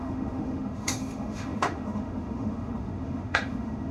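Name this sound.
utensil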